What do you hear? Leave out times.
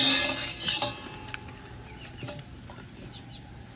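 Light clinks and rustles of a metal spoon against banana leaves as batter is spooned out and the leaf is handled.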